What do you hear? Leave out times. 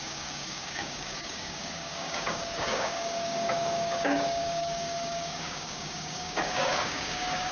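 Steam locomotive standing at the platform, hissing steam steadily.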